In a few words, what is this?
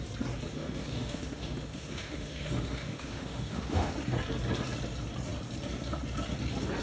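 water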